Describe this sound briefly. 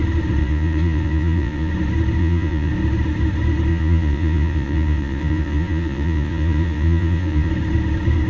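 Motorcycle engines idling together in a steady low rumble.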